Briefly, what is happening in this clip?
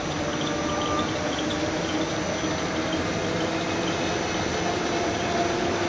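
Paper slitting and rewinding machine running steadily: a motor hum and whine over an even rushing noise.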